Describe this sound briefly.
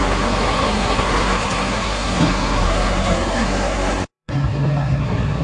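Komatsu D20P crawler bulldozer's diesel engine running steadily as it works.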